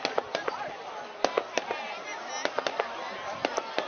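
Fireworks going off: a string of sharp, irregular bangs and cracks, the loudest about one and a half seconds in, with people's voices underneath.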